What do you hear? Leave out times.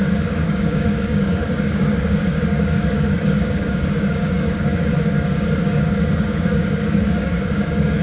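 Steady hum of the blower fan in a laminar flow cabinet: an even drone with several steady tones, with a few faint clicks scattered through it.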